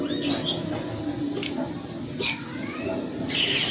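Birds chirping in the background: a few short, high chirps about half a second in, again around two and a half seconds, and a quicker cluster near the end, over a faint low steady hum.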